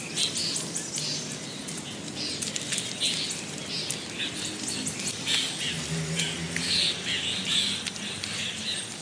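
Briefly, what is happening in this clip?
Many birds chirping and calling together, a dense chorus of short, high chirps.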